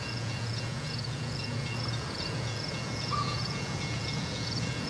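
Burlington Northern diesel-electric locomotive at the head of a double-stack container train approaching under power, its diesel engine giving a steady low drone.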